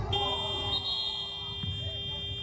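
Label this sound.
buzzer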